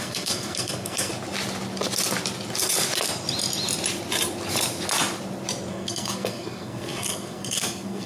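Hand-held roller tube bender and new metal brake line clicking and clinking as the line is worked through the bender, in scattered sharp metallic clicks, the loudest a little past a third of the way in and just past halfway.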